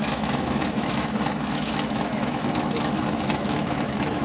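Car engine idling steadily, a low, even hum with no revving.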